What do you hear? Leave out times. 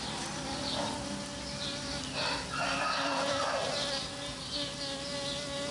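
Honeybees buzzing steadily at the flower, a low hum with several brief louder swells as bees fly close past.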